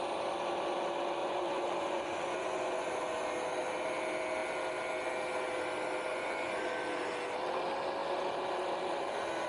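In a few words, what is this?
angle grinder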